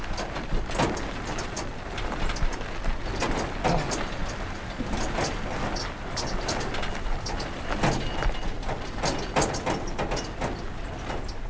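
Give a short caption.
Vehicle tyres rolling slowly over a gravel and dirt lot, gravel crunching and popping underneath in many irregular clicks.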